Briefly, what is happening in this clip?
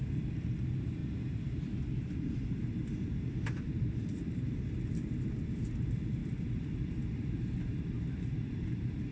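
Jet airliner cabin noise at a window seat: a steady deep rumble of the engines and airflow past the fuselage on the approach to landing.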